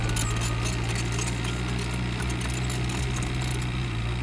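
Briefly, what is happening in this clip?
Komatsu PC58 mini excavator's diesel engine running steadily.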